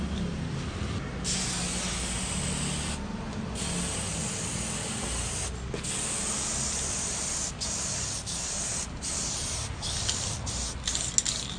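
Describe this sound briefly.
Aerosol spray paint can hissing as silver paint is sprayed onto a wall, in long passes broken by short pauses, with a steady low rumble underneath.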